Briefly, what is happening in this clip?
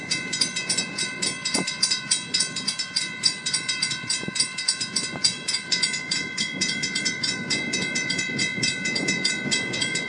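Mechanical railroad crossing bells ringing continuously in rapid, even strokes over a low, varying rumble from the rail line.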